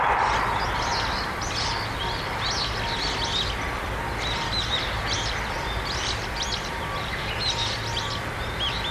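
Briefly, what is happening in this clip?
Small birds chirping and twittering over a steady distant hum.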